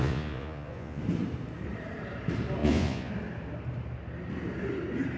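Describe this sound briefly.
Bare feet and bodies thumping on foam grappling mats during standing no-gi sparring: a dozen or so dull thuds at irregular intervals.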